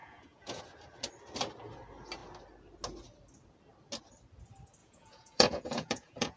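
Clicks, knocks and rustle of a TV circuit board and its wire-harness connectors being handled and fitted on the TV's sheet-metal back panel, with a run of sharper clicks about five and a half seconds in.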